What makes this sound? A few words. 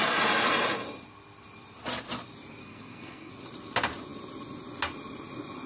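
blow torch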